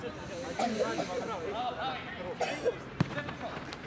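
Players' voices calling out around the pitch, and one sharp thud about three seconds in: a football being kicked.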